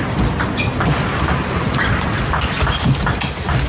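Table tennis rally: the ball clicking off rackets and the table in a string of sharp knocks at irregular spacing, over a low hall background.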